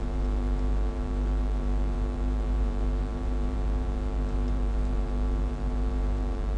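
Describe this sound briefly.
Steady electrical mains hum, a low buzz with many even overtones, over a constant hiss.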